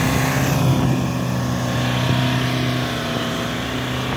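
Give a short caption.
Toyota Hilux pickup's engine running steadily under load as it ploughs through deep snow, with a hiss of snow thrown up by the spinning tyres.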